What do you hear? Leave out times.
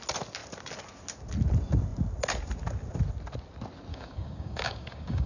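Softball fielding practice.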